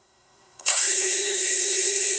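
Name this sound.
electric drill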